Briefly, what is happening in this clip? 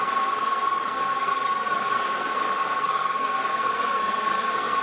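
Lodge & Shipley Model X metal lathe running with a steady high whine while a high-speed steel parting tool is fed in by hand to part off a steel bolt.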